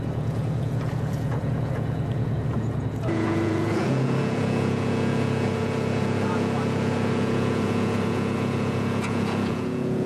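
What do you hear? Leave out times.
A tugboat's diesel engine running steadily, its note shifting several times.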